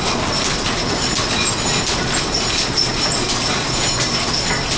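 Overhead line shaft running the shop's belt-driven lathes: flat belts and pulleys turning with a steady mechanical noise and an even, rhythmic clatter.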